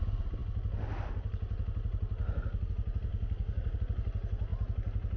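Motorcycle engine running steadily at low revs, an even rapid low pulsing, with a brief rattle about a second in.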